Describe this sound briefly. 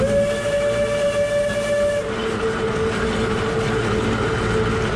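Shay SL-31 geared steam locomotive running.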